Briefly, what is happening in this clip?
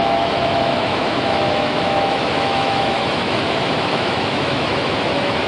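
Turanlar T-PE 433 beam panel saw and its workshop dust extraction running with a steady mechanical hum that carries a faint steady tone.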